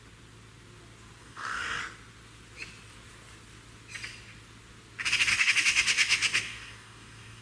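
A bird calling: one harsh call, a few short chirps, then a loud, fast rattling chatter of about a dozen notes lasting over a second, and one more short call near the end.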